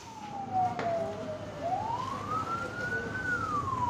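An emergency vehicle's siren in a slow wail: one tone falling, rising steadily for about a second and a half, then falling again. A single sharp click about a second in.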